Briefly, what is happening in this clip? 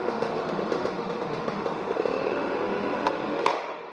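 Skateboard wheels rolling over plaza paving.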